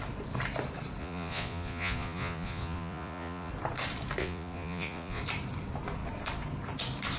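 Close-miked eating of crispy fried chicken: scattered short, sharp crunches and mouth clicks as the meat is pulled off and chewed, over a low steady hum.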